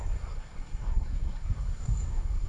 away in the distance a faint, echoed sounds of a truck with a big speaker attached to its roof, advertising for or anouncing something, climbing the narrow, winding mountain road.
Quinta Grande, Portugal